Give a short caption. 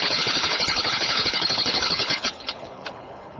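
Electric jackhammer with a driver head hammering an Oz-Post T4-600 steel post anchor into hard ground.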